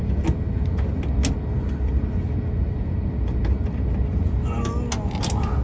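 Metal latches on a bus's battery-compartment door clicking and rattling as they are unfastened by hand, with a cluster of clicks and short metallic scrapes from about four and a half seconds in, over a steady low rumble.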